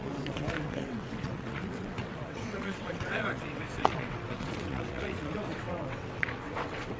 Rue de la Barbotière, Gujan-Mestras, France - Pétanque des anciens pêcheurs
Quand on revient vers la ville après avoir laissé derrière nous les cabanes de pêcheurs, je découvre de nombreux joueurs de pétanque. C'est sérieux. Nombreux ont les cheveux blancs et j'imagine sans peine qu'il s'agit d'anciens pêcheurs...
Enregistré pour le projet "Amusa Boca" produit par l'observatoire des imaginaires ruraux "Les nouveaux terriens".
Equipement : Zoom H6 et Built-in XY microphone